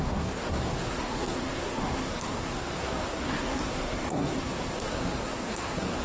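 Computer mouse clicking: about seven short, sharp clicks at irregular intervals over faint room noise, as objects are selected and materials applied in the software.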